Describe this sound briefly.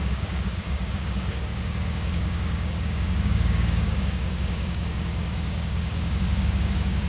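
Chevrolet Silverado pickup's engine running at idle, rising briefly in speed a few times as the truck creeps forward onto a plastic leveling block under its front tire.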